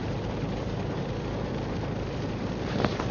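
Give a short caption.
Steady hum and hiss inside a car with its engine running, with a few faint clicks from a clear plastic dessert container and its hinged lid being handled.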